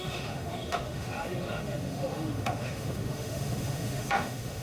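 Chicken pieces sizzling in oil on a large flat tawa griddle, with metal spatulas scraping and clanking against the griddle four times. The loudest clank comes a little past four seconds in.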